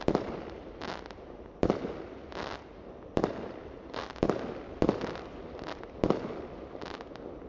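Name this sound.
fireworks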